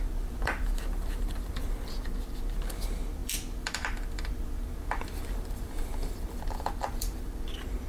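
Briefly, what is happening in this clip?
Scattered light metal clicks and taps as a precision screwdriver takes out the small trackpad screws of a 2019 MacBook Air and the screws are set down in a plastic parts tray. A faint steady hum runs underneath.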